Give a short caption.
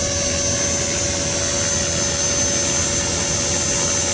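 CopterX 450 electric RC helicopter flying, its brushless motor, gears and rotor blades making a steady high-pitched whine over a lower hum.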